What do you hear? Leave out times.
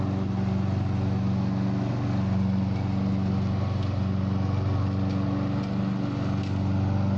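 AL-KO Solo T 16 103.7 HD-V2 ride-on garden tractor running steadily with the mower deck engaged, its engine hum and spinning blades drawing sawdust off the lawn into the rear collection bag.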